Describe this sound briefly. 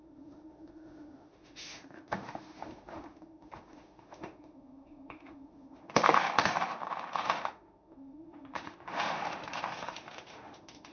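Repeated bursts of crinkling and rattling as cat food is portioned into a clear plastic tray: a cat-food pouch crinkling and dry kibble rattling out of a small jar.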